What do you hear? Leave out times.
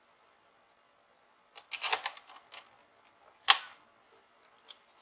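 Sharp plastic clicks and snaps from the bottom case of an HP Pavilion 15 laptop as it is pressed and handled.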